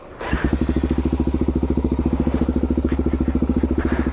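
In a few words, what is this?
motorcycle engine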